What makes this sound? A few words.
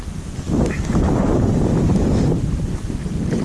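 wind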